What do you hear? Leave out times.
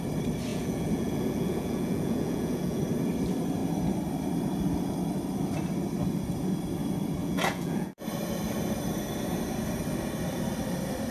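Steady low roar.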